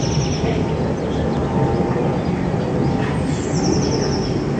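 Twin-engine jet airliner passing low overhead, its engine noise a steady low rumble. A small bird gives a quick high trill twice, right at the start and about three and a half seconds in.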